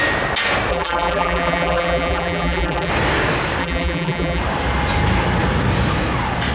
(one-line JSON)
{"title": "Da'an District, Taipei - Construction", "date": "2012-02-06 11:19:00", "description": "Construction, Sony ECM-MS907, Sony Hi-MD MZ-RH1", "latitude": "25.01", "longitude": "121.55", "altitude": "14", "timezone": "Asia/Taipei"}